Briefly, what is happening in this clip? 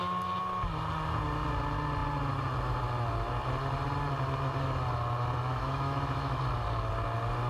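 Two-stroke chainsaw running at high revs while cutting through a large log, its pitch wavering as the chain bites.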